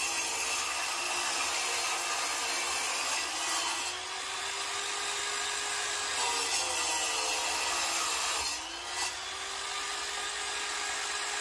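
Large angle grinder mounted on a stand cutting brick with a water-cooled blade, a loud continuous grinding whine. The motor's pitch dips and climbs back twice, about three and a half and eight and a half seconds in.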